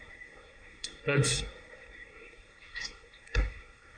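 A few short, sharp clicks in a quiet room, the loudest about three and a half seconds in, around a single spoken word.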